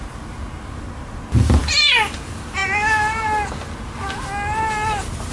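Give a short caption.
A domestic cat meowing.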